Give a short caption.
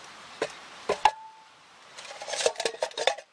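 Metal bottle and metal camp mug clinking and knocking as the bottle is handled and lifted out of the mug.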